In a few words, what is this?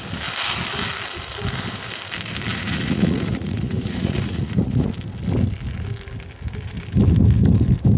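fire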